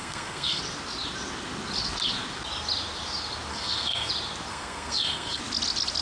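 Outdoor garden ambience: small birds chirping in short, irregular high calls over a faint steady background, with a single sharp click about two and a half seconds in.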